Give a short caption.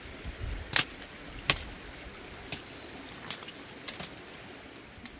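Stones clacking and knocking against one another as flat rocks are handled and stacked: about ten sharp, irregular clinks with a couple of duller thuds among them.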